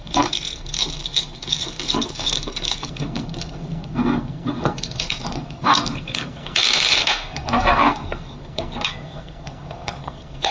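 Small metal precision screwdriver and screws clicking, tapping and scraping against a 3D-printed plastic housing as it is assembled, with a short metallic rattle about six and a half seconds in and a sharp click near the end.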